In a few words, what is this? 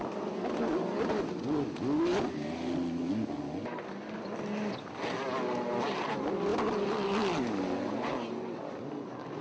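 jet ski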